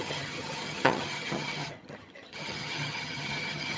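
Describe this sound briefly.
Irregular clicks and knocks of a hand-cranked plastic potato spiralizer as a peeled raw potato is fitted onto it and turned, cutting it into long noodle strands.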